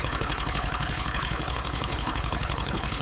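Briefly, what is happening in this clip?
Engine idling steadily at an even pitch, with no revving.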